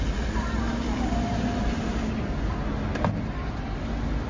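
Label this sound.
whipped cream can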